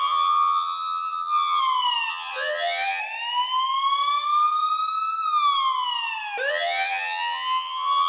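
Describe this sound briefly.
Wailing siren used as an earthquake drill alarm.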